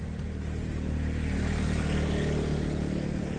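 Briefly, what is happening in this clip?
Motor vehicles passing on a road, heard from a moving bicycle over a steady low rumble.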